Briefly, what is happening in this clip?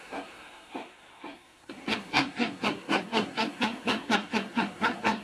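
Steam locomotive exhaust beats.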